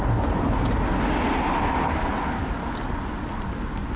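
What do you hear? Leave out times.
A motor vehicle passing close by.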